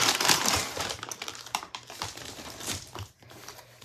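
A grab bag crinkling and rustling as it is opened and an item is pulled out. The sound is thickest in the first second, then thins to scattered light rustles and small clicks.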